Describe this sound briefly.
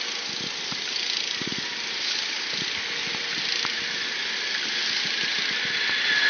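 Jet engines at low power: a steady whine over a rushing hiss.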